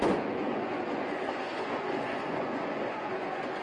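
A single sharp explosive bang just after the start, over a steady loud din of noise from the burning barricade.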